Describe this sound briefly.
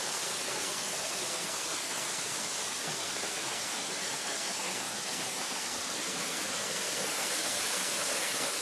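Water rushing steadily from a small waterfall and its stream, an even splashing hiss.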